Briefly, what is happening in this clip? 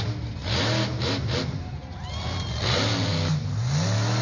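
Monster truck engine revving hard over and over, rising and falling.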